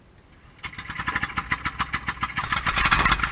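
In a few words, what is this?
kart engine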